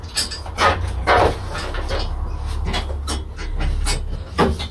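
Irregular metallic clicks and knocks as throttle bodies and their fixings are handled and fitted onto the intake manifold studs, the two loudest about a second and one and a half seconds in, over a steady low hum.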